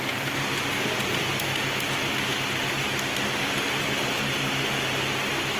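Steady mechanical hum and hiss, with a few faint clicks about one to three seconds in.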